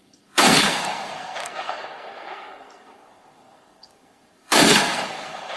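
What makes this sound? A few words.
revolver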